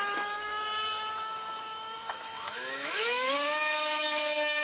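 Electric motor and propeller of a foam RC model plane whining steadily at part throttle, then spinning up with a rising whine about three seconds in as it is throttled up for the hand launch. It then holds a higher, louder steady whine.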